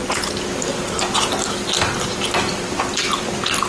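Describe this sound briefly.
Close-miked eating by hand: chewing, wet mouth clicks and smacks, and fingers working rice and fish curry on a steel plate, heard as many scattered sharp clicks. A faint steady hum runs underneath.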